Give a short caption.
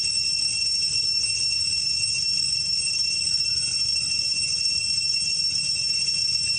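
Steady, shrill, unbroken chorus of cicadas buzzing, with a low rumble underneath.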